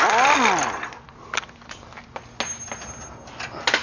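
Pneumatic wrench on an air hose running loudly for about the first second, unthreading a bolt from the front differential mount, its pitch rising and then falling as the trigger is let off. Light metallic clinks and taps of tools and loose parts follow, with a sharper click near the end.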